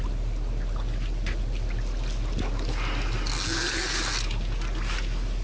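Water lapping and trickling against the side of a small boat, with small scattered ticks over a faint steady low hum. A brief hissing rush about three seconds in.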